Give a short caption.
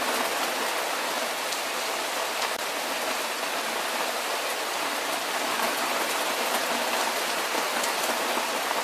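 Steady rain falling: an even hiss of countless drops, with fine ticks of single drops through it.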